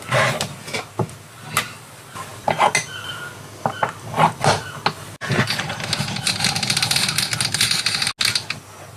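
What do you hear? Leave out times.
Stainless steel disc and the lathe's three-jaw chuck being handled as the workpiece is re-clamped: scattered sharp metal clicks and knocks.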